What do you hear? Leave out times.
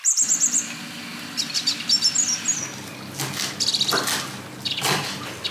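Birdsong: several birds chirping and whistling, with many short rising calls and brief trills.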